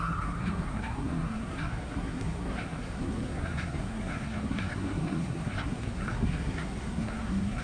Mestni park, Slovenia - corners for one minute
one minute for this corner: Mestni park
Maribor, Slovenia